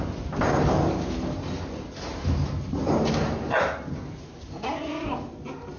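Puppies barking in a shelter kennel room: a run of barks starting about half a second in, with the loudest, sharpest and highest call about three and a half seconds in.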